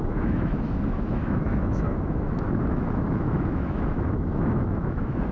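Loud, steady wind rushing over the microphone of a camera carried in flight under a tandem paraglider, with two faint ticks about one and a half seconds in.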